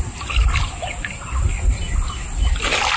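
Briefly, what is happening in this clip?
Shallow water sloshing and splashing as a bamboo stake is worked into the muddy bottom at the river's edge, with scattered low thumps and small knocks, over a steady high hiss.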